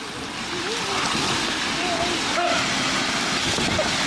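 Steady hiss of spraying water on an inflatable water slide, with distant children's voices and a sharp knock near the end.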